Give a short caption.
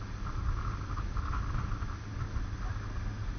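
Dive boat running at speed.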